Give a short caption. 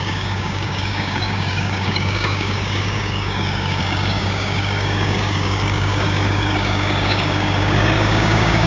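Kubota M6040 tractor's diesel engine running steadily under load while its rear rotary tiller works dry soil.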